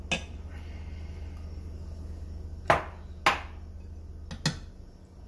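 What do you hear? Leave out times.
Steel spoon clinking and scraping against a bowl and a non-stick pan as semolina batter is poured and spread: about five sharp clinks.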